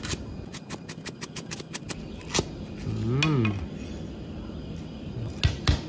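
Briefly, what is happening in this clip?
Large knife chopping lemongrass stalks on a thick wooden chopping block.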